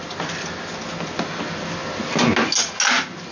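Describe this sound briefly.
Hands working on an outboard's carburettor.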